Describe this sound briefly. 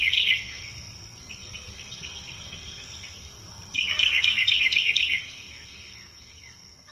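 Jungle ambience.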